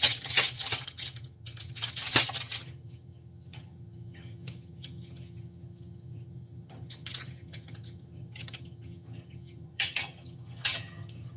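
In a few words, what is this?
plastic packaging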